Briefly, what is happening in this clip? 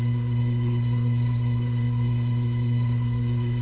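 Steady electrical mains hum in the audio feed, with faint high-pitched tones above it. It stays unchanged throughout, and nothing else is heard.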